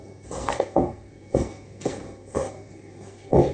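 Dough being worked by hand in a stainless steel mixing bowl: a series of short, dull knocks, about two a second, with the loudest one near the end.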